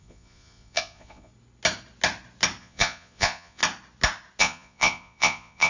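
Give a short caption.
Hammer striking a steel socket to drive a new inner rear wheel bearing into a brake drum hub: one blow.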